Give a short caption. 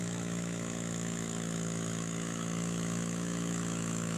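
Garden tractor engine running loud and steady at a constant pitch under load as it pulls a weight-transfer sled down a dirt pulling track.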